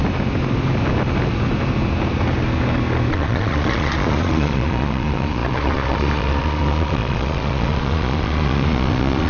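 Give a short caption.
Yamaha Super Ténéré's parallel-twin engine through a Mivv Speed Edge slip-on exhaust, held at a steady highway cruise, with wind rushing past the microphone.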